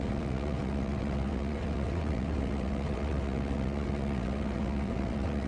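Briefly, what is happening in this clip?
Steady drone of a light airplane's piston engine and propeller, heard inside the cockpit.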